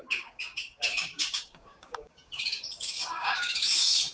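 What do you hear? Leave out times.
Harsh animal squawks: short scattered calls.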